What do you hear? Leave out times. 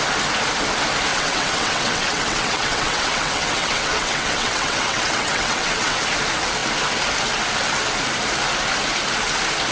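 Steady rain, an even hiss of many drops that keeps on without pauses or changes.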